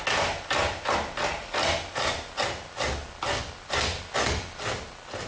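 A fleshing knife scraping fat off a skinned raccoon hide in short, rhythmic push strokes, about two to three a second, fading toward the end.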